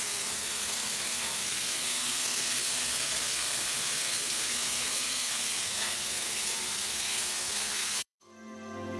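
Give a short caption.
Shower water running steadily.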